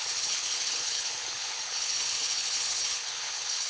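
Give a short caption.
Makita handheld tile saw with a diamond blade running and grinding along the edge of a ceramic wall tile, rough-bevelling it for a 45° mitre.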